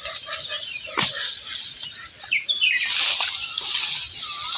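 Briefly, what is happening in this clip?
Birds chirping and calling in the background.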